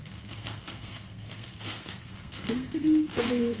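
Clear plastic packaging bag crinkling and rustling as it is handled and opened, in irregular bursts; a woman's voice starts up near the end.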